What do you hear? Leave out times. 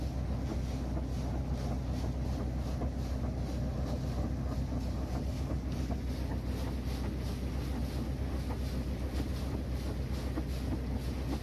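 Water gushing under strong pressure from a newly drilled borewell's discharge pipe and spraying onto a palm trunk and muddy ground, over the drilling rig's engine running steadily.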